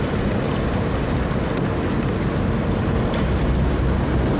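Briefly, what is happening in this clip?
Wind buffeting the microphone: a steady rushing noise with a low rumble.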